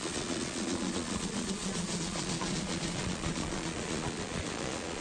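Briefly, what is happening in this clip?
USA class 0-6-0 tank steam locomotive hauling a passenger train, growing steadily louder as it approaches.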